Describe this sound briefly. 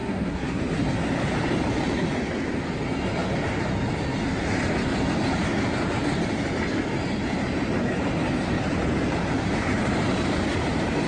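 Freight train of covered hopper cars rolling past at close range: steady, loud noise of steel wheels on the rails as car after car goes by.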